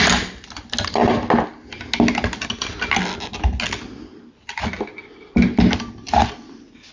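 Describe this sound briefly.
Irregular sharp clicks, snaps and scrapes of a screwdriver and pliers prying and tearing the flexible circuit board and plastic parts off a DeWalt Flexvolt lithium-ion battery pack, some clicks coming in quick runs.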